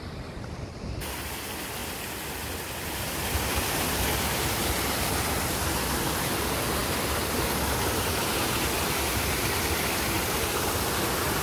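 Small rain-fed waterfall rushing down between rocks: a steady, dense hiss of falling water that comes in suddenly about one and a half seconds in and grows louder a couple of seconds later.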